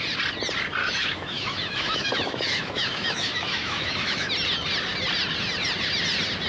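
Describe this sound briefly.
A colony of cliff swallows calling together: a dense, unbroken chatter of many overlapping short, high, falling notes.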